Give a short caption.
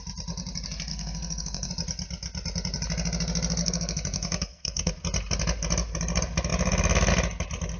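VW Beetle's air-cooled flat-four engine with a short upswept exhaust, running with a rhythmic exhaust beat as the car moves slowly.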